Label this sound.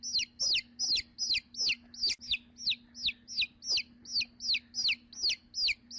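chick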